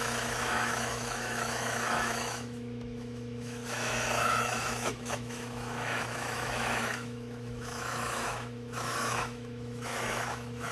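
Electric bench motor humming steadily as it spins a cloth buffing wheel, with a Kydex holster's edge pressed against the wheel in repeated passes: a rasping rub that comes and goes every second or two. The friction heats and slightly melts the rough-sanded plastic edge, buffing it smooth and shiny.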